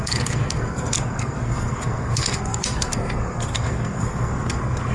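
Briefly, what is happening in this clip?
Small ratchet with a quarter-inch 12-point socket tightening the pad pin of a Harley Softail rear brake caliper: scattered, irregular metallic clicks and ticks, a few of them louder, over a steady low hum.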